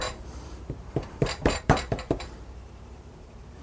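Hands pressing and patting a small round of pastry dough flat on a wooden board, giving a series of light taps and knocks in the first two and a half seconds, then quieter.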